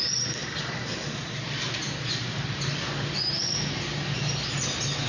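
A kitten playing with a small toy on a tile floor: light taps and scuffs, with two short high-pitched squeaks about three seconds apart over a steady low hum.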